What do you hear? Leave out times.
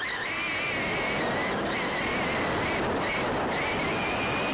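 Onboard sound of a modified-class electric RC short course truck racing on dirt: a loud whine from the motor and drivetrain rising and falling again and again as it speeds up and slows for the turns, over a steady rush of wind and tyre noise.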